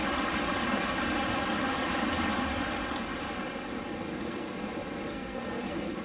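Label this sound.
spring water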